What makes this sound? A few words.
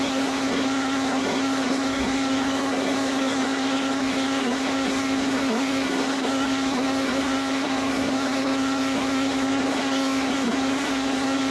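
welding arc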